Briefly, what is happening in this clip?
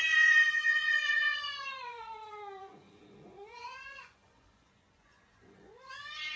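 Cats yowling.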